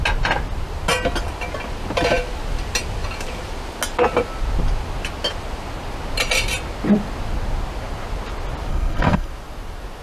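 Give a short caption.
Camp cooking gear being handled: irregular clinks and knocks of metal pots, pans and utensils, some ringing briefly, over a low rumble of wind on the microphone.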